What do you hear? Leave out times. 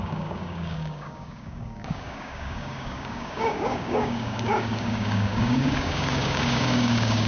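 Car engine accelerating hard.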